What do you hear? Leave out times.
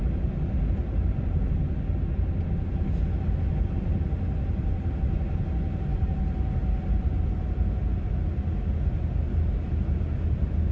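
Car driving at highway speed: a steady low rumble of engine and tyres on the road.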